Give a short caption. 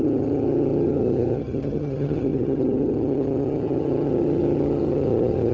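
Sport motorcycle engine accelerating, rising in pitch through the revs.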